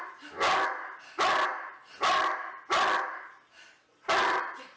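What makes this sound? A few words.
dog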